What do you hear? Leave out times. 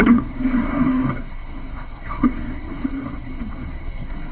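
Water sloshing and gurgling against a small sailboat's hull over a steady low rumble, with a faint steady whine.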